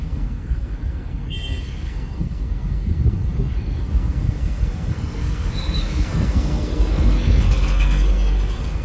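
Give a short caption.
Interior sound of a Maruti Suzuki A-Star small hatchback driving in town traffic: a steady low engine and road rumble that swells several times as other traffic passes.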